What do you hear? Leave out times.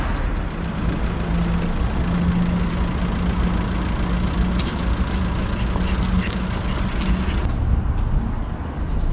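Road traffic: motor vehicles running and passing with a low engine drone under road noise. The sound changes abruptly a few times.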